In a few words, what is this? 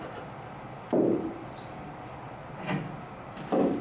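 cordless drill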